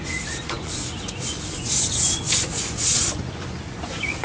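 Hands rubbing along the windshield frame and its newly fitted rubber molding: about four short, scratchy rubbing strokes, two to three seconds in.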